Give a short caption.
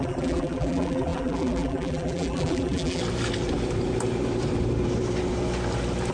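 A boat's engine idling with a steady low hum, with a few faint clicks over it.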